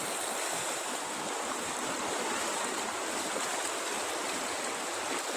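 Fast, muddy river water rushing steadily over rocks and boulders: a mountain river still running with cold lahar after a volcanic flash flood.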